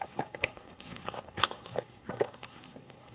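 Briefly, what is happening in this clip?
Close-up mouth sounds of a person eating deep-fried street snacks: sharp crunches and bites with wet chewing between them, in an irregular run.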